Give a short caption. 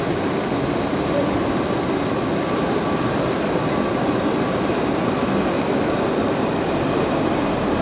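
An electric low-floor tram running along a riverside quay, a steady rumbling hiss of city traffic noise with a faint whine, without breaks.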